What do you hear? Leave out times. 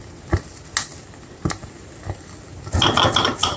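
Sparse sharp ticks from a small hand-built model steam engine during its first steaming.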